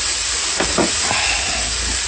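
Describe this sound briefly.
Steak sizzling on a hot grill plate, a steady frying hiss.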